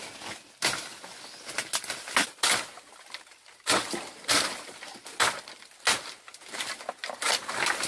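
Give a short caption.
A hand tool chopping and cutting brush.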